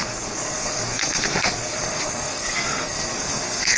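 Light clicks from handling a plastic super glue bottle and small components on a wooden bench: a quick cluster of three or four soft clicks about a second in and a sharper click near the end, over a faint steady hum.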